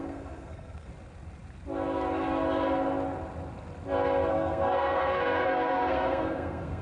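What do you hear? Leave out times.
BNSF diesel freight locomotive's horn sounds four long blasts, a chord of several notes, with the last blast the longest.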